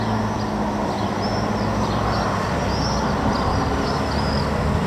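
Steady outdoor background noise, a low rumble and hiss, with faint high chirps around the middle.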